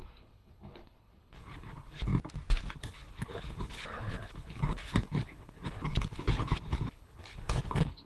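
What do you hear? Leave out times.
Sharpened flathead screwdriver scraping and chipping into birch wood in quick, irregular strokes.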